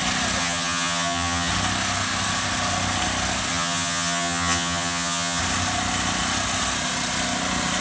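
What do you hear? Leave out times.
Small gasoline engine running at a steady speed.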